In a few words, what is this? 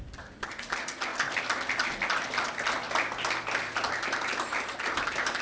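applause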